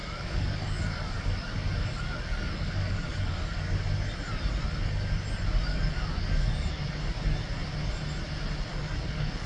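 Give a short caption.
FDM 3D printer running a print: stepper motors buzzing and whining in short, changing bursts as the head and bed make small moves, over the steady hum of the part-cooling blower fan.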